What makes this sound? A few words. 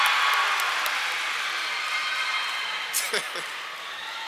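crowd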